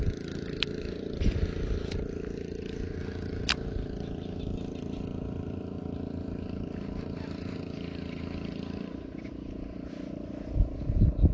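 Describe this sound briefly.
A small engine running steadily.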